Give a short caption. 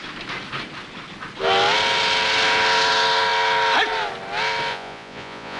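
Steam locomotive working with rapid, even exhaust chuffs.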